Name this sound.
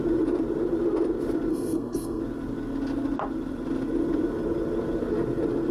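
drill press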